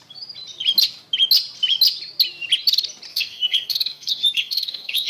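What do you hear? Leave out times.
Long-tailed shrike singing a fast, unbroken stream of high chirps and quick trills.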